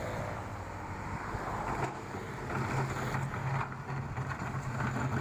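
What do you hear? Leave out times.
Komatsu PC200 excavator's diesel engine running under working load, louder in stretches as the arm and bucket move, with scattered knocks and scrapes of the bucket against broken asphalt. Road traffic passes alongside.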